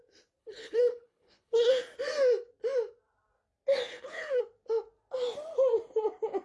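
A woman sobbing: long wavering wails broken by gasping breaths, turning near the end into a quick run of short sobs, about four a second.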